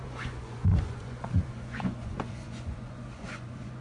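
Handling noise from a phone camera being moved: a soft thump about a second in, a smaller one after it, and a few light clicks and taps over a steady low hum.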